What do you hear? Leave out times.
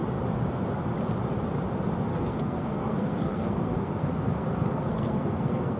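A steady low rumble of outdoor background noise, with a few faint high ticks.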